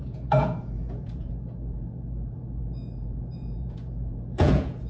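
Two sharp clinks from a bowl of melting chocolate chips being handled and set down, about four seconds apart, the second louder, over a steady low hum.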